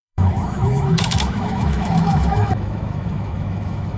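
Car and traffic noise heard from inside a car: a steady low rumble, with a quick run of clicks about a second in.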